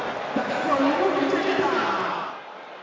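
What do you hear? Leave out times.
Noise of a large stadium crowd.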